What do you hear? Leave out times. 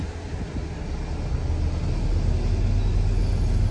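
Car driving at steady speed: a low rumble of road and tyre noise.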